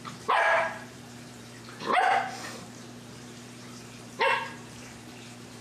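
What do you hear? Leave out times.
A West Highland white terrier barking at a cat.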